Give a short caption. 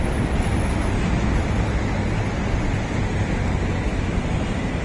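Steady city street traffic noise: a low rumble of passing vehicles.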